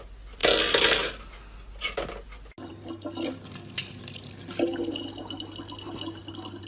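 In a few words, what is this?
water tap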